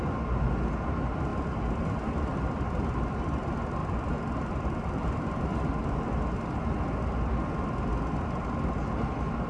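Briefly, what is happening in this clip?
MBTA Red Line subway train running at speed through a tunnel, heard from inside the car.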